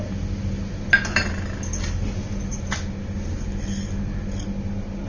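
A few light clinks and taps, about a second in and again three seconds in, as chana dal is tipped from a small glass bowl into a nonstick frying pan and the bowl is handled, over a faint steady low hum.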